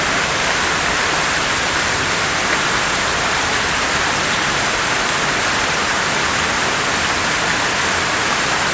Recorded on Zoom H4N. Listening to the three tears and the droplets on the Northeast side of the fountain's center.